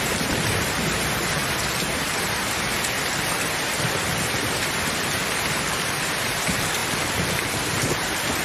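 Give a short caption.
Steady rain falling through a thunderstorm, with low rolling thunder underneath.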